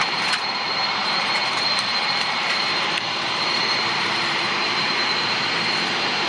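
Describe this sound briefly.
Boeing 747-400F's four jet engines running at taxi thrust as it taxis: a steady jet rumble with a high whine held on one pitch.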